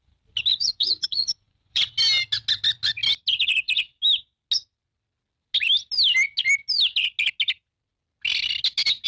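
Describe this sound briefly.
Orange-headed thrush (anis merah) singing.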